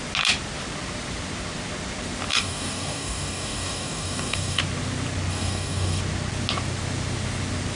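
Small hard plastic miniature food pieces clicking and tapping as they are handled and set down on a tiny plastic tray: a few sharp clicks spaced out over several seconds, the first the loudest.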